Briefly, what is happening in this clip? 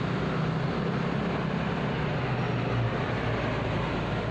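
Street traffic: motor vehicle engines running continuously, their pitch rising and falling as vehicles pass.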